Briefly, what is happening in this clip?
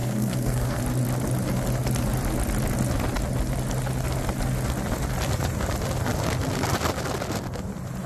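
Vehicle engine droning at a steady speed.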